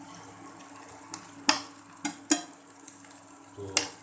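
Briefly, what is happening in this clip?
Spatula stirring and spreading mushrooms in a nonstick frying pan.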